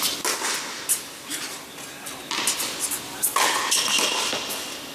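Tennis rally on an indoor hard court: sharp racquet strikes and ball bounces, each echoing in the large hall, with a cluster of hits and bounces over a second or so past the middle.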